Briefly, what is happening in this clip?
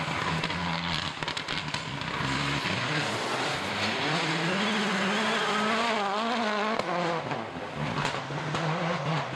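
Rally car engines at full effort in two passes. The first car's engine revs hard, its pitch falling and rising again several times through downshifts and accelerations.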